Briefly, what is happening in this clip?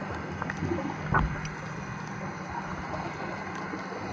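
Underwater ambience of scuba divers breathing through regulators.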